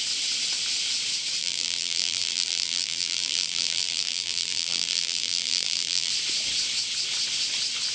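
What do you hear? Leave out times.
Loud, steady shrill of a cicada chorus with a fast, even pulse, with a few faint taps from pigeons pecking feed pellets from a hand.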